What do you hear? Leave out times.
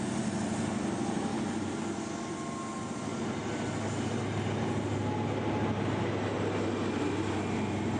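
InterCity 125 train passing: the diesel engine of a Class 43 power car running, over the rumble of wheels on the rails.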